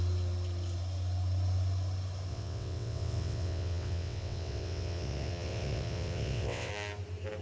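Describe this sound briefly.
Heavy diesel tanker truck climbing a steep incline.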